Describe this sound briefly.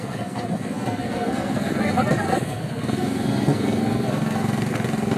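Crowd of many people talking and calling out over one another, with no single clear voice.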